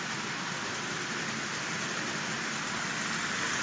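Marx 10005 tin toy locomotive, a wind-up refitted with an electric motor, running steadily with a train of tin litho cars on tinplate three-rail track, making a continuous rolling rattle and hiss of wheels on rail. It grows a little louder near the end as the train comes closer.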